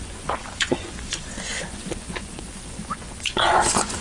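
Close-miked mouth sounds of eating crispy fried chicken with rice and sambal: scattered small clicks and smacks of chewing, then a louder noisy burst of eating sounds about three and a half seconds in, as a handful of food is pushed into the mouth with the fingers.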